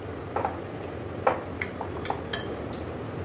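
Metal spoon clinking against a glass bowl while stirring a dry mix of gram flour, sliced onion and spices, with about six irregular clinks and the soft scrape of the spoon through the flour.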